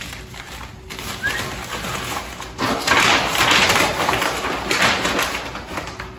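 A large paper backing sheet from vinyl lettering rustling and crinkling as it is peeled off and handled. The rustle is loudest from about two and a half to five seconds in.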